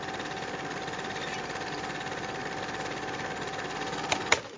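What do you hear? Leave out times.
Film projector running: a steady mechanical whir with a fast, even flutter and a faint hum.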